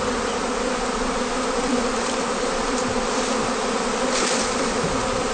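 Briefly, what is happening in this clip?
A mass of honeybees swarming and buzzing steadily around an opened hive. Sharp knocks now and then break through the drone.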